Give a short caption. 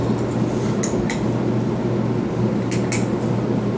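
Pull-chain speed switch of a Hampton Bay Cameron II Plus ceiling fan clicking as the chain is pulled.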